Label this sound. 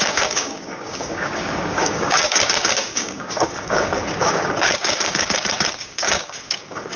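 airsoft gun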